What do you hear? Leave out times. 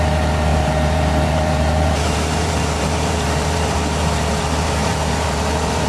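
Mini compact track loader engines running steadily under load while the machines drive a rotary harrow through soil. The sound changes abruptly several times between shots of the 50 HP and 25 HP machines.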